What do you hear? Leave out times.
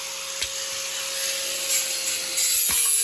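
Handheld electric power tool working on metal.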